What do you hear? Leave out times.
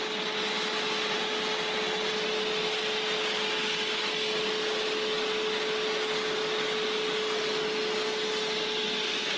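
Electric paint sprayer's turbine running steadily with a loud hiss of air while spraying paint onto a tractor.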